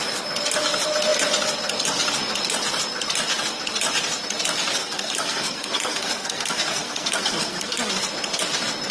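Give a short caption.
AS-650 automatic folder gluer running while folding narrow crash-lock bottom cartons: a steady mechanical clatter of belts, rollers and carton blanks passing through, made of rapid close ticking, with a thin steady high tone above it.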